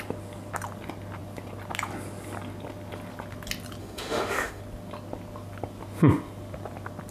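A person biting and chewing salt-baked chicken eaten by hand, with many small wet mouth clicks. About six seconds in comes a short voice sound sliding steeply down in pitch, the loudest moment.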